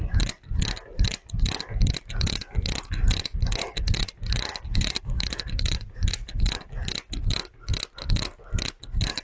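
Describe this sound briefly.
Footfalls of a person hopping on one foot on an exercise mat.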